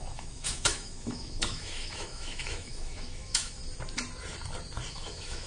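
Wet eating sounds of rice and fish curry eaten by hand: chewing and mouth smacks with sharp, irregular clicks, the loudest a little under a second in and again about three and a half seconds in.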